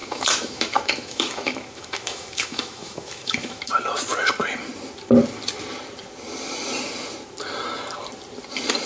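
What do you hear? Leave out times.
Close-miked chewing and wet mouth sounds of a man eating soft strawberry cream cake roll, with many small clicks of lips and fork.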